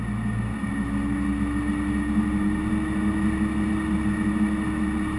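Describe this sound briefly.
Case IH Magnum 315 tractor's diesel engine running, heard from the cab roof.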